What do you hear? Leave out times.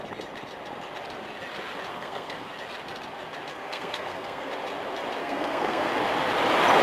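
A passing vehicle.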